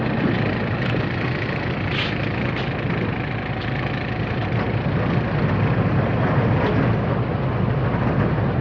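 Steady, loud, noisy rumble of vehicle engines and plant machinery in a gravel and concrete yard, with one sharp knock about two seconds in.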